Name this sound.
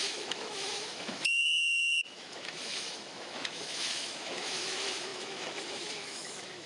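wind and waves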